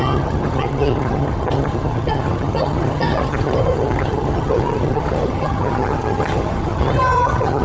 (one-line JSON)
{"title": "Anderlecht, Belgium - Verheydenstr walk5 gravel path leading to Jacque Brel metro", "date": "2016-10-15 15:27:00", "description": "This part of Verheydenstr has been made into a crunchy gravel path with lines of trees. A boy is frustrated by his dog refusing to give up the ball to throw again. Traffic gets louder nearer the Metro station.", "latitude": "50.85", "longitude": "4.32", "altitude": "37", "timezone": "Europe/Brussels"}